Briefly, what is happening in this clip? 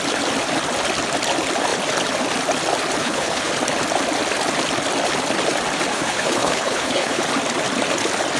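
Shallow, rocky stream rushing and splashing over and between mossy boulders in small cascades, a steady, even water noise.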